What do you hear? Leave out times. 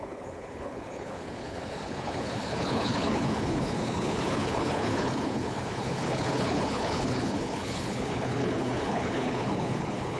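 GWR Hitachi Intercity Express Train running past at speed.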